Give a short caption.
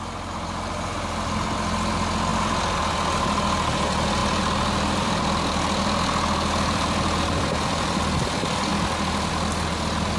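John Deere 4640 tractor's six-cylinder diesel engine running steadily at a constant speed.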